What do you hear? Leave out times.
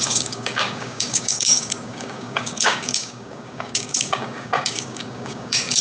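Canadian silver half dollars clinking against one another as they are picked up and stacked.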